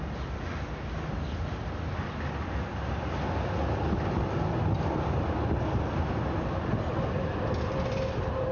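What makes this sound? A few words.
tram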